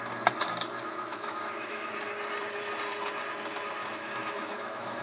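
Weston #32 electric meat grinder running steadily with a motor hum while grinding raw chicken, with a few sharp clicks about half a second in.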